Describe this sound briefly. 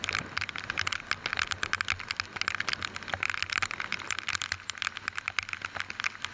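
Heavy tropical rain falling, with many drops striking close to the microphone as a dense crackle.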